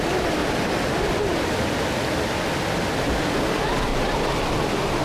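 RC crawler truck's electric motor and gears whining, the pitch rising and falling with the throttle, over a steady rushing noise.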